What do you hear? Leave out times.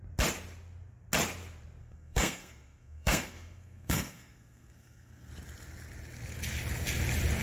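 Evanix semi-automatic air pistol firing sharp cracks.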